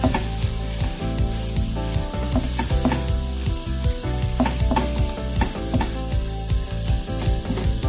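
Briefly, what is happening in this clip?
Shredded cabbage, onion and grated carrot sizzling in a frying pan while being stirred and tossed with a wooden spatula. The spatula scrapes and taps against the pan many times over the steady sizzle.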